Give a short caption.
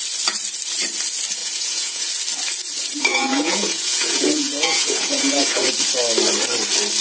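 Garlic cloves, mustard seeds and urad dal frying in hot oil in an aluminium pot: a steady sizzle, with a perforated metal spoon stirring and clicking against the pot.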